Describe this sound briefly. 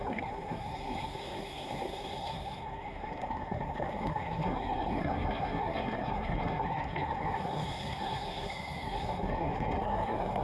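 Underwater sound of a scuba dive: a steady bubbling water noise.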